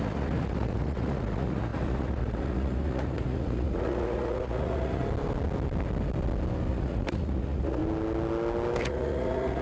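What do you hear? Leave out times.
Kawasaki Z900's inline-four engine pulling hard in repeated rising surges as the bike accelerates, under a heavy, steady wind rumble on the microphone.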